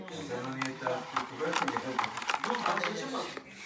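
Several sharp plastic clicks and taps, about seven between one and three seconds in, from handling a toy magnetic drawing pad, with a low mumbling voice underneath.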